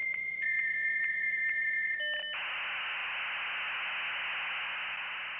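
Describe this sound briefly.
Dial-up modem connecting.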